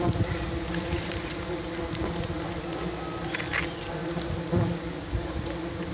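Stingless bees buzzing at their nest entrance, a steady low hum of many bees flying at once, with a few short knocks over it.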